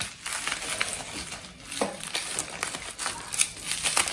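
Black plastic mailer bag crinkling and rustling as it is handled and cut open with a cutter and scissors, with irregular sharp crackles that bunch together near the end.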